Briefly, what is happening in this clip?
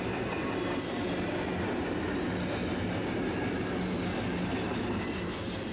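Double-stack container cars and trailer-carrying flatcars of a CSX intermodal freight train rolling past: a steady rumble and clatter of steel wheels on the rails, with short high wheel squeals now and then.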